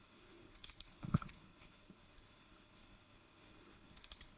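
Computer mouse clicking in quick clusters of double-clicks: a few about a second in, one more a little later, and a rapid run of four near the end, over a faint low hum.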